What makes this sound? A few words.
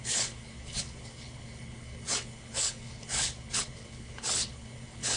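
marker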